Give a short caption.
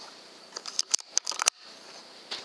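A single sharp air rifle shot at a rat.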